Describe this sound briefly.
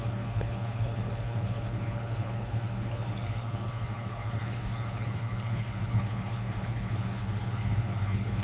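Hot air gun's blower fan running with a steady, many-toned hum.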